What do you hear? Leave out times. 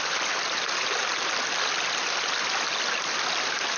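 Shallow creek running and trickling over rocks and ice, a steady rushing with no let-up.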